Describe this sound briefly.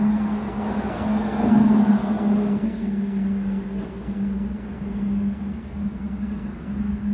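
Road traffic rumbling steadily.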